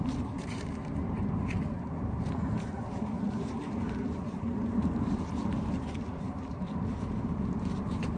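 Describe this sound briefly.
Steady low outdoor rumble throughout, with occasional faint scrapes and clicks from hands working soil while a tomato seedling is planted.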